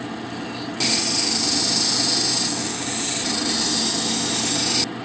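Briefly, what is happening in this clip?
Tiger eye cabochon on a dop stick being ground against the soft 280-grit diamond wheel of a cabbing machine, the final shaping wheel.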